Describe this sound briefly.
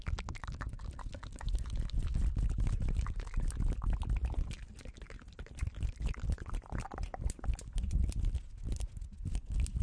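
Close-miked ASMR mouth sounds.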